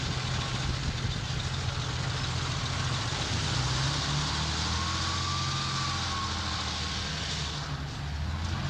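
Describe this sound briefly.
Dense, noisy passage of a progressive rock band's home recording: a thick wash of sound over held low notes that shift pitch a few times.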